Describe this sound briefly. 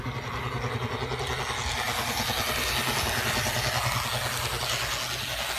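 Kato Hankyu 6300 N-scale model train motor car running noisily around a layout, a continuous mechanical running noise over a steady low hum.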